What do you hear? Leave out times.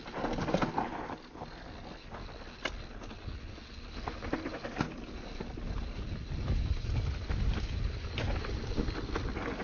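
Wind buffeting the microphone of a camera on a mountain bike riding rough singletrack, with scattered rattles and knocks from the bike over the trail.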